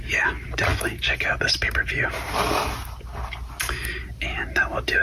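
Soft whispering mixed with the handling of a plastic DVD case as it is turned over, with a few sharp clicks from the case, two of them about a second and three and a half seconds in.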